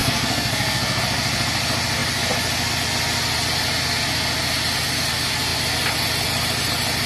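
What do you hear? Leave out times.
A 42-inch bandsaw mill running steadily while it rips a teak log lengthwise, a constant mechanical drone that doesn't change throughout.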